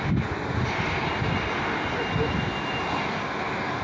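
Steady outdoor background hiss with a few low thumps on the microphone, the loudest about a third of a second in.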